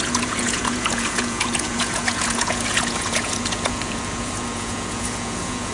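A puppy splashing in a small plastic bowl of water: quick, irregular splashes and drips that thin out about two-thirds of the way through.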